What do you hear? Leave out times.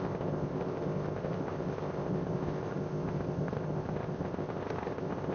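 Loud, steady rush of air over the camera microphone of a paraglider in flight.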